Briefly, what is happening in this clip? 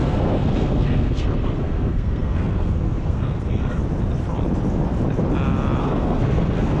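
Wind buffeting the camera microphone as the tandem paraglider flies: a steady, loud low rumble of rushing air.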